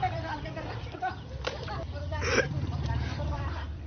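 People talking and calling out, with a short loud cry about two and a half seconds in.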